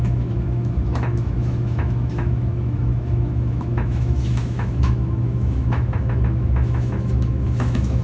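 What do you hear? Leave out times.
Cat rolling and shifting inside a cardboard box, its claws and body scraping the cardboard in scattered short scratches and clicks, over a steady low hum.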